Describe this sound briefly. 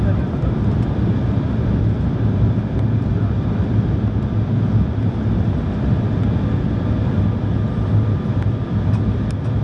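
Steady cabin noise inside an Embraer 170 airliner on final approach: a deep rumble of airflow and its two GE CF34 turbofans, with a few faint steady engine tones above it.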